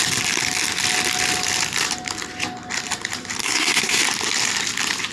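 Thin clear plastic zip-lock packets crinkling and rustling as they are handled, in irregular crackles.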